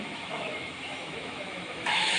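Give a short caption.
Steel loom-frame parts knocking and clinking against each other as the channel members are fitted to the cast-iron side frames: four sharp metallic knocks with a short ring.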